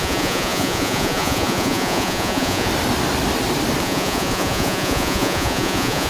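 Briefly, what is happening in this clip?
Soldier Creek cascading over boulders in a small waterfall: a steady, unbroken rush of falling water.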